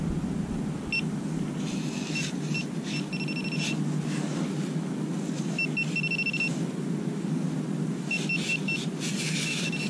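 Garrett Pro-Pointer pinpointer beeping in several short runs of a high tone as it is probed through loose dirt, the beeps coming quickly and nearly running together at times as it closes on a buried target. Hands scrape through the soil, loudest near the end.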